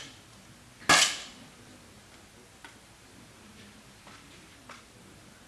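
Two 10 m air rifle shots about a second apart, each a sharp pop with a short echo tail. A few faint clicks follow.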